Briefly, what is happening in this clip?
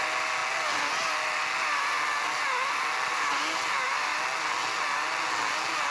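DeWalt battery-powered electric chainsaw cutting through a bush honeysuckle stump near the ground, its motor whine wavering up and down in pitch as the chain loads in the wood. The chain is dull by the owner's own account.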